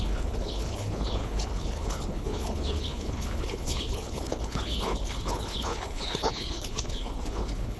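Scattered clicks and scrapes from a puppy's claws and paws on brick paving as it chases a dragged flirt-pole lure, with a few brief high chirps, over a low steady rumble.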